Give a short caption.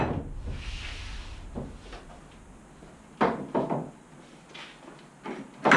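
Knocks and bangs from a large plywood-and-MDF CNC table being handled.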